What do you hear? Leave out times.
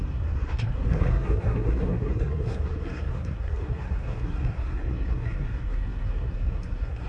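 Open safari vehicle's engine running with a steady low rumble.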